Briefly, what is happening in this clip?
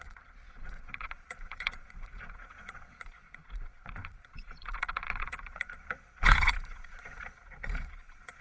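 Water rushing along the hull of a J24 sailboat heeled under sail, over a low rumble of wind on the microphone. Scattered knocks and clatter from the boat break through.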